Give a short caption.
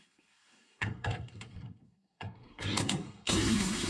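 A power tool runs at the bolt on the front sway bar's arm: a short burst.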